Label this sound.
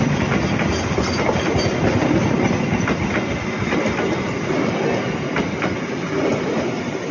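train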